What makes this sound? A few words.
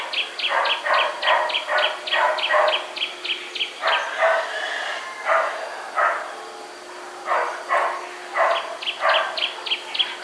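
dog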